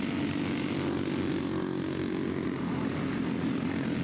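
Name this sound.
kart engine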